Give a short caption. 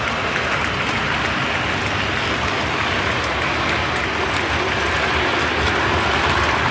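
OO gauge model trains running along the layout's track: a steady rattling rush of small wheels on rail, with many tiny clicks.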